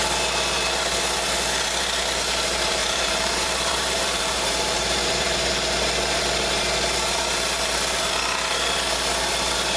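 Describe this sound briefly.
Electric plunge router running steadily with a high whine as it routs a square wooden strip.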